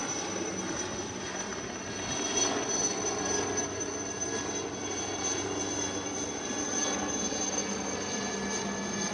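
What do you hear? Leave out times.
Light turbine helicopter flying overhead, with a steady low rotor drone and a high turbine whine.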